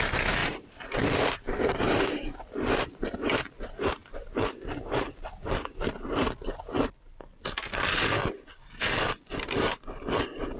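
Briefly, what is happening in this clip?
Close-miked crunching of soft shaved ice being bitten and chewed: a dense, irregular run of crisp crunches.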